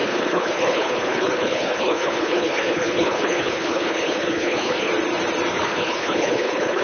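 Steady drone of running workshop machinery, an even rushing noise with a constant hum underneath.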